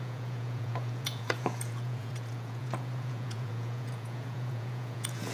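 A steady low hum, with a few faint crunchy clicks of green mango being chewed over it.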